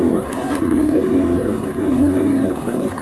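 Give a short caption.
Motorcycle engine running under way on a trail ride, a loud, steady, fluctuating drone.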